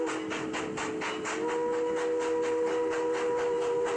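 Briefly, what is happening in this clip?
Canadian National 2-6-0 #89 steam locomotive blowing its whistle, a chord of several notes, in long blasts with brief breaks for a grade crossing, over a quick, even beat of exhaust chuffs as it works upgrade.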